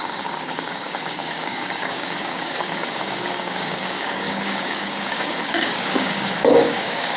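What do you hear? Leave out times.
Kandharappam batter deep-frying in hot oil in a steel kadai: a steady sizzle, with scattered clinks of a metal ladle or slotted spoon against the pan.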